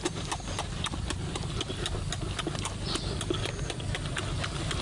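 Loud close-up chewing and lip smacking as a man eats chicken with his hands: a quick, uneven run of wet clicks, several a second.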